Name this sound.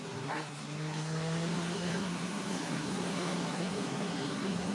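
truck engine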